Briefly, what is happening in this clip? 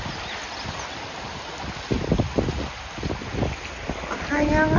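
Wind buffeting the microphone in irregular low gusts over the steady rush of a fast-flowing river.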